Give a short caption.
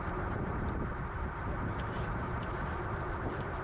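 Engine running steadily aboard a fishing boat, a constant low drone.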